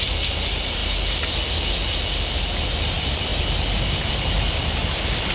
In the woods, Cicadas sound, Birdsong sound, The weather is very hot
Zoom H2n MS+XY
Hualien County, Taiwan, 27 August 2014